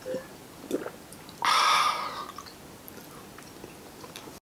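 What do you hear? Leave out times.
A person gulping down a drink of lemonade, a string of soft swallows.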